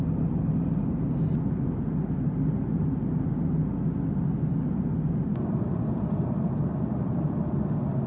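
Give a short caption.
Steady cabin drone inside an Airbus A330-300 airliner in flight.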